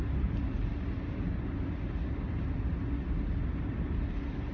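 Steady low rumble of the air inside a narrow road tunnel, with a couple of faint ticks about half a second in.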